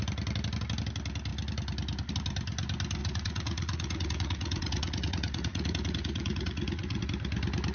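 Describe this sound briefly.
A 2000 Yamaha XVS650 V-Star Classic's air-cooled V-twin engine running steadily at idle through its stock chrome twin exhaust pipes.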